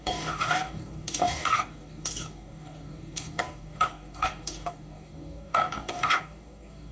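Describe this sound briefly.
Steel ladle stirring soaked rice and water in a metal pressure cooker, clinking and scraping against the pot in irregular bunches of strokes with short pauses between.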